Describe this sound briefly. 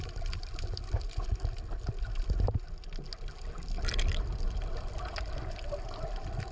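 Muffled underwater sound picked up through a camera in the sea: a steady low rumble of moving water with scattered short clicks and pops.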